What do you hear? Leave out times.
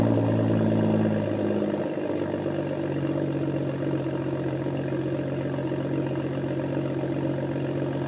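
BMW 135i's turbocharged inline-six cold-starting through a REMUS quad-tip exhaust.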